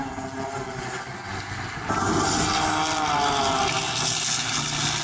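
Piston engines of a four-ship formation of XtremeAir XA42 aerobatic propeller planes flying overhead. Their engine and propeller drone slides in pitch as the planes pass, and it grows louder about one and a half seconds in.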